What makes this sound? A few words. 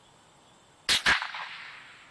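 rifle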